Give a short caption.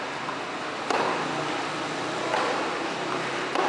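Tennis balls struck by rackets in a baseline rally on an indoor clay court.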